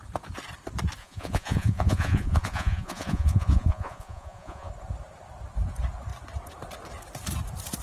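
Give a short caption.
Hoofbeats of a ridden horse moving out on gravel footing, a run of quick thuds and crunches.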